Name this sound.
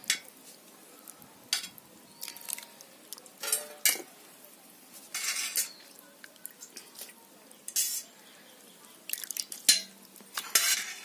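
cooking utensils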